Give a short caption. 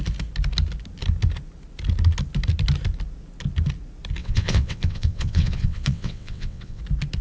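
Typing on a computer keyboard: a quick, irregular run of key clicks with brief pauses between words.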